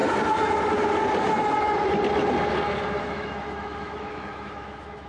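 Canadian Pacific GE diesel-electric locomotive, the rear pusher unit of a coal train, running past and moving away. Its steady hum sinks slightly in pitch and fades from about three seconds in.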